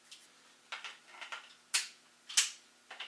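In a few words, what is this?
cordless drill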